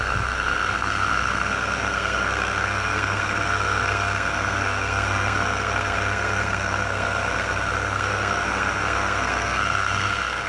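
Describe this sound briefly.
Paramotor engine and propeller running steadily at cruise throttle in flight, a constant drone with a high, buzzing whine.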